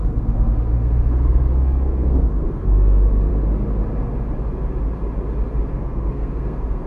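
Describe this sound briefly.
Car driving through town heard from inside the cabin.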